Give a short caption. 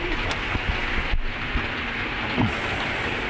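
An OO-gauge model train running on the layout's track, a steady whirring rumble of motor and wheels on rail.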